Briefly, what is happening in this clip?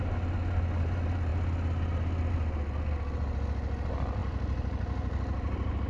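KTM 790 Adventure motorcycle's parallel-twin engine running steadily at low revs, heard from on the bike under an even rush of wind and road noise.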